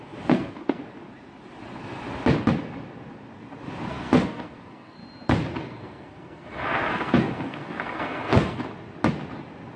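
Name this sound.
fireworks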